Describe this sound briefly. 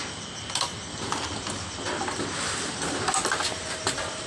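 Crickets trilling steadily.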